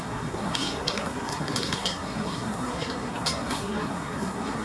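Light clicks and taps of food and a plate being handled, a few scattered over a steady background hiss.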